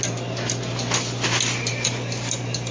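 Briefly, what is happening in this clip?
1973 German cuckoo clock ticking faintly with an even tick-tock: the movement is running in beat.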